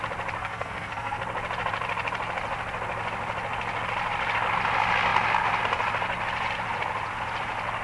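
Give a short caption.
Mi-8 helicopter's twin turbines and rotor running steadily while it hovers just above the ice.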